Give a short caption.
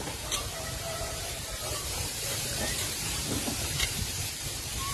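Steady outdoor background hiss, with a few faint ticks and brief faint distant calls.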